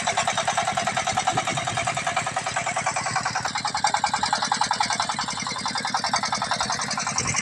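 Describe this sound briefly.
Single-cylinder diesel engine of a công nông two-wheel tractor chugging steadily under load as it hauls a cart heavy with corn stalks.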